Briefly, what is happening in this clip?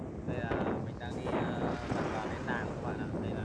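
Wind buffeting the microphone while riding an electric bicycle along a road: a steady, loud rumble.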